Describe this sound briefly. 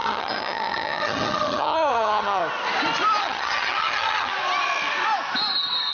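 Basketball bouncing on a gym floor during a youth game, with players and spectators shouting throughout, echoing in the hall.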